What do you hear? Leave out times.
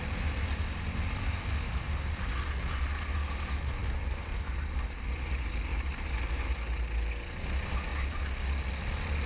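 Racing kart engine running at speed, its pitch rising and falling again and again through the lap, over a heavy low rumble.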